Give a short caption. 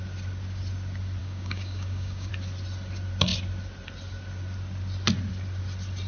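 Hands pinching off and shaping balls of bread dough, with a few sharp clicks and taps now and then over a steady low hum.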